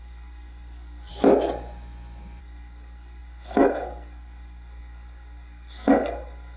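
Kitchen knife slicing through a luffa (sponge gourd) onto a cutting board: three sharp chops, about one every two seconds, each dying away quickly.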